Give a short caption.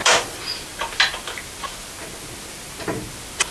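Scattered light clicks and knocks as a long level is set against a cabinet saw's fence rail and held with one-handed bar clamps.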